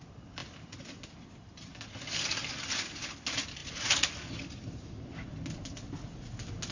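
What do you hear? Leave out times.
A small fire of dry twigs and brush catching and crackling.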